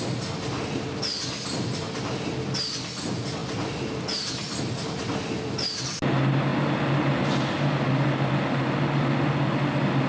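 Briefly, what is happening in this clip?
Automatic stand-up pouch packing machine running.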